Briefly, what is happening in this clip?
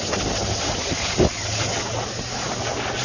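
Small motorboat underway on calm water: wind rushes over the microphone above a steady low engine hum. A few short thumps come from the hull meeting small waves.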